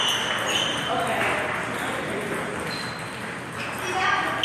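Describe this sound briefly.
Table tennis balls ticking off tables and paddles in rallies, coming in runs of quick hits, over background voices of other players.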